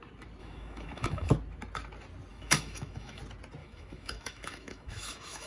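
Small cardboard skincare boxes handled and opened by hand: soft taps and light clicks, with two sharper knocks about one and a half and two and a half seconds in, and a short rustle near the end as the box is opened.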